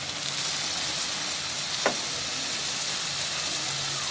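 Whole shrimp frying in bubbling butter in a wok, a steady sizzle with one sharp click about two seconds in.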